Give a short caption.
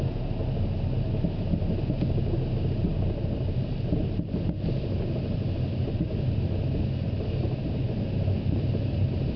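LS6 glider launching, heard from inside the cockpit.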